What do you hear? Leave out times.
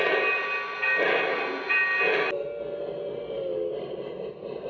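Onboard sound system of a Lionel Legacy Camelback 4-6-0 O-scale model steam locomotive: the steam whistle blows two short blasts.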